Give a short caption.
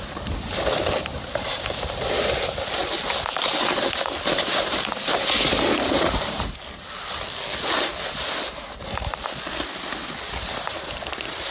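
Crunching footsteps in snow, with wind and handling noise on a handheld phone microphone: an uneven rustling with scattered clicks.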